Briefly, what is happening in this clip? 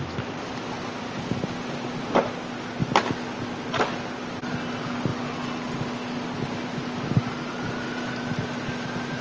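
Steady rain on a wet street, with a distant emergency-vehicle siren wailing.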